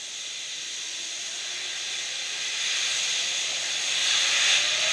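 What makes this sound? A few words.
jet engine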